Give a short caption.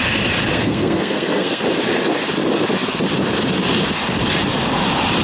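Boeing 787-8's GEnx-1B turbofans at takeoff thrust during the takeoff roll, a steady loud jet noise as the airliner heads away down the runway.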